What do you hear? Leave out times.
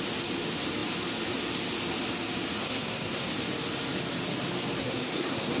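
Wire granulator system running, chopping insulated copper wire and separating it: a steady, even noisy hiss with a hum underneath.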